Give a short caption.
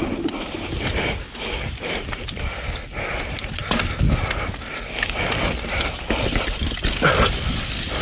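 YT mountain bike descending a rough dirt trail: tyres rolling over dirt, roots and rocks with a steady rushing rumble, and the bike clattering sharply over bumps.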